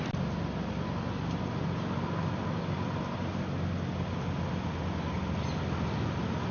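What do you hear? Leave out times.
A motor vehicle engine running steadily with a low hum.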